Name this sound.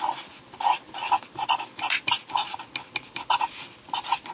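pen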